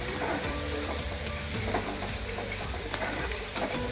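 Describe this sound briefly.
Chopped onions and garlic sizzling in hot oil in a non-stick kadai, with a spatula stirring and scraping the pan in repeated strokes.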